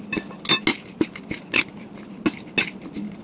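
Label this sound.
chopsticks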